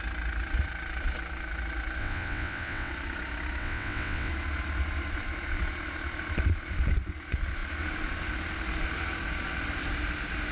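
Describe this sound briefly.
Go-kart engine running through a lap, its pitch rising and falling with speed through the corners, under heavy wind rumble on the onboard microphone. A few sharp knocks stand out along the way.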